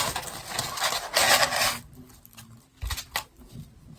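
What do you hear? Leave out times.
Styrofoam packaging of a boxed bobblehead being pulled apart and handled: two spells of rustling and scraping, with a few light knocks in between.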